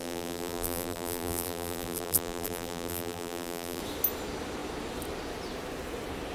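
Steady low rumble and hum of a rail station's train shed, with a SEPTA regional rail train standing at the platform. A couple of faint clicks come about two and four seconds in.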